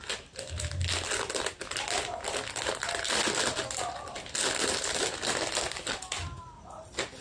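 Packaging crinkling and rustling in bursts as a piece of jewellery is unwrapped by hand, with one sharp snap about three seconds in.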